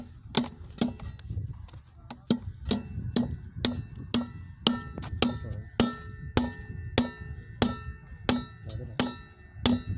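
Hand tool striking a PVC wye fitting to drive it onto the drain pipe: sharp, regular blows about two a second, each with a short ringing, and a brief pause near the start.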